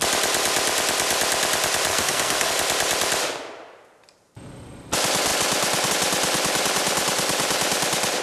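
Full-auto AK-47 firing 7.62×39 in two long bursts of rapid shots, each about three seconds, with a short pause between.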